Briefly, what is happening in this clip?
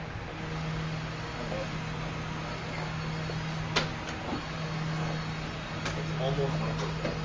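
A steady low hum.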